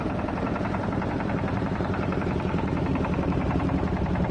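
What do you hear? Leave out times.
Engine-driven drum concrete mixer running under load with a rapid, even knocking beat.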